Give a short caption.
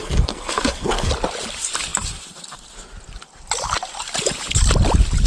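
Slotted ice skimmer scooping slush and ice chips out of a freshly drilled ice-fishing hole: irregular sloshing and scraping strokes.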